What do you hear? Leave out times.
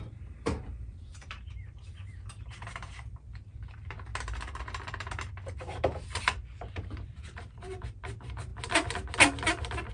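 DeWalt one-handed trigger bar clamp being pumped tight on the laser engraver's metal frame.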